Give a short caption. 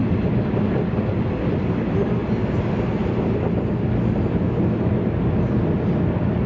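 Running sound inside a JNR 113 series electric multiple unit at speed: a steady rumble of wheels on rail with a low, even hum underneath.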